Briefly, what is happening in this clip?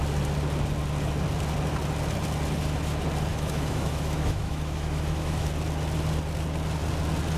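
Car cabin noise at highway speed in the rain: a steady low road and engine drone under the hiss of rain and tyre spray off the wet road.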